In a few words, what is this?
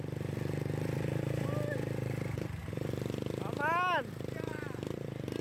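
motorcycle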